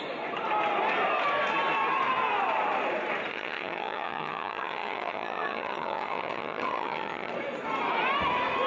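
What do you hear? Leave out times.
Basketball dribbled on a hardwood gym floor during play, under a steady mix of crowd and player voices calling out in the gym.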